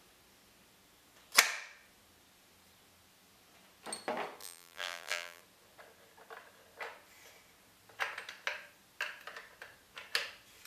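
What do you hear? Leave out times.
Irregular metal clicks and clinks of a wrench and fork parts being handled as the air-chamber cap of a RockShox Boxxer fork leg is fitted and wrenched.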